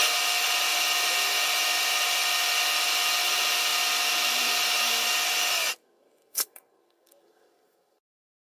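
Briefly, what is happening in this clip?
Small machine spindle running with a steady high-pitched whine while a fine drill bit bores a hole in a white plastic ornament.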